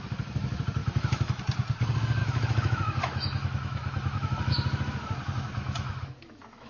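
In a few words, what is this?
motorcycle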